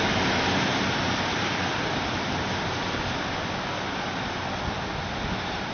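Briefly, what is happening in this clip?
Diesel engine of a Class 156 diesel multiple unit running with a steady low hum, its Cummins underfloor engine working as the train stands and moves through the platform.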